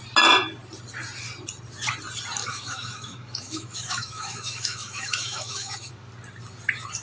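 Wooden spatula stirring milk in a non-stick frying pan, with scattered scrapes and clicks against the pan. A single sharp knock on the pan about half a second in is the loudest sound. A low steady hum runs underneath.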